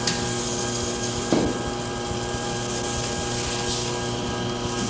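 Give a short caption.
Electric potter's wheel motor giving a steady, even hum as the wheel turns while the neck of a bottle is thrown.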